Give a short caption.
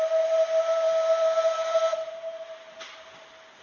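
Narrow-gauge steam locomotive's whistle blowing one long blast.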